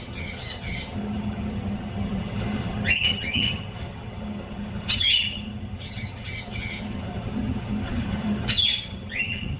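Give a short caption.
Rainbow lorikeets squawking.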